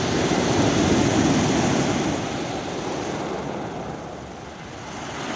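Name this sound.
ocean waves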